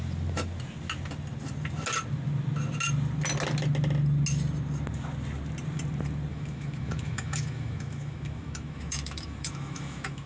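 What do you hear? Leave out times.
Light, irregular metallic clicks and clinks of a flat screwdriver and needle-nose pliers working inside a steel steering rack housing as the old steering bushing is pried and pulled out, over a faint steady low hum.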